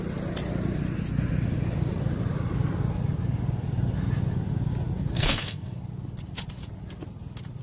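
A low engine hum, from a motor vehicle running close by, swells and then stops about five and a half seconds in. At that point there is one brief, very loud burst of noise. Light clicks of wire against the wire-mesh trap follow.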